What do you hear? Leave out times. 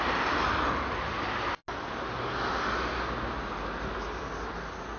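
Steady road and traffic noise from a car driving along a city avenue.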